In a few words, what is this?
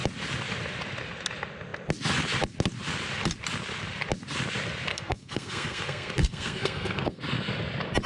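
rifle gunfire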